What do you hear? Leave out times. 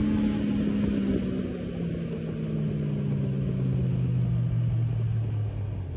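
Suzuki Bandit inline-four motorcycle engine heard from the rider's seat.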